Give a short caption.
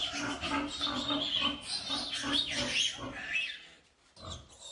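A three-day-old Duroc piglet squealing loudly as it is caught and held.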